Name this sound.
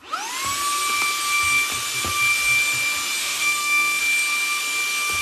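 vacuum cleaner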